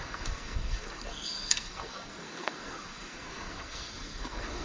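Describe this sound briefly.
Water splashing and sloshing around a small boat in a shallow river, with scattered thumps and clicks and a few short high chirps.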